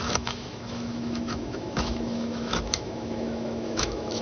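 A faint, steady drone of a jet aircraft passing overhead, the aircraft noise that keeps intruding on the forest quiet. A few sharp clicks are scattered through it.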